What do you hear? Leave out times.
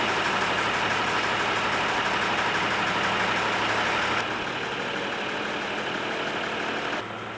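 Mercedes-Benz fire engine's diesel engine idling close by, a steady run with a low hum.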